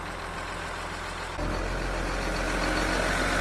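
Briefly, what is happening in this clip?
A heavy engine idling steadily.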